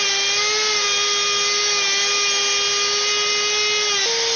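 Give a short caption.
Budget handheld electric router with a bearing-guided CMT bit spinning up to a high, steady whine and cutting along a right-angle template through a furniture panel.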